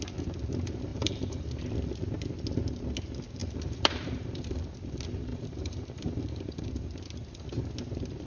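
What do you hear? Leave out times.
Log fire crackling: irregular sharp pops and snaps over a low steady background.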